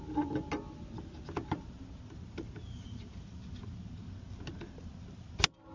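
Light clicks and scrapes of a small metal part being fitted by hand into the aluminum rail of a laminate floor cutter, over a steady low background rumble. A single sharp click comes near the end.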